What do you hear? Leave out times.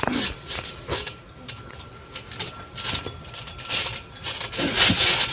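Feet and bodies scuffing and landing on a trampoline mat during a wrestling scuffle: irregular rubbing swishes with a few sharp thumps.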